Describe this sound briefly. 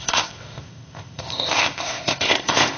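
Large craft shears (Tim Holtz) cutting through paper: a run of irregular sharp snips and blade clicks as the paper is trimmed.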